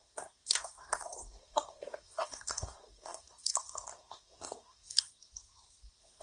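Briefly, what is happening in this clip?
Close-miked chewing and biting of flaky, cream-filled kouign-amann pastry (amann chou), a steady run of short crackles from the layered crust.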